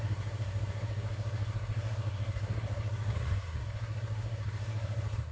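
Yamaha R3 motorcycle's 321 cc parallel-twin engine idling steadily, with a brief change in pitch and level a little over three seconds in. It is then switched off near the end, the sound dying away within about half a second.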